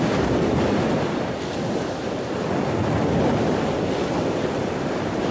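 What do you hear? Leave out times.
Wind buffeting an outdoor microphone: a loud rushing noise that rises and falls in uneven gusts.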